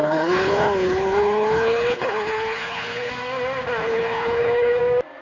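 Sport prototype race car's engine at full throttle accelerating away out of a hairpin, its note rising steadily in pitch with a brief break about two seconds in. The sound cuts off abruptly near the end.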